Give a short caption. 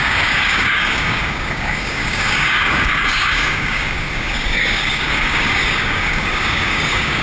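Wind rushing over a helmet- or hand-held action camera's microphone high up under a parasail.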